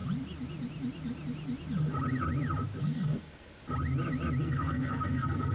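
Small CNC mill running a toolpath in a Delrin block with a 1/8 inch single-flute end mill: the axis stepper motors whine, rising and falling in pitch over and over as the axes speed up, slow down and reverse, over a steady spindle hum. The sound drops away briefly about three and a half seconds in, then resumes.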